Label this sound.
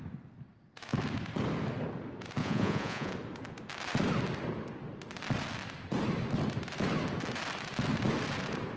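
fireworks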